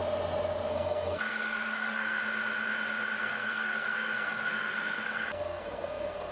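TIG welding arc from an Everlast PowerTIG 210 EXT inverter on 2 mm stainless steel with a 2.4 mm electrode: a steady hiss with a steady whine. The whine jumps higher about one and a half seconds in and drops back near the end.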